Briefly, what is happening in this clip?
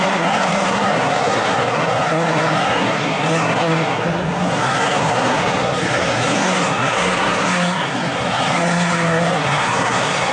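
Supercharged big-block mud truck engine running at high revs.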